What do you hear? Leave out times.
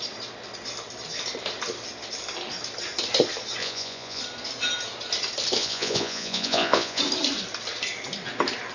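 A miniature schnauzer and a standard schnauzer play-wrestling: growls and whines amid scuffling and many sharp clicks of claws on a hard laminate floor.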